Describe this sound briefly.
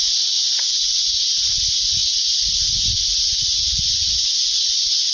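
Steady high-pitched chorus of insects droning without a break.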